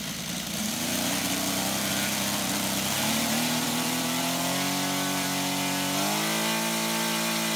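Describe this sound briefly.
Saito FG-60R3 three-cylinder four-stroke gasoline radial engine turning a 22x10 propeller on a freshly broken-in engine: idling steadily.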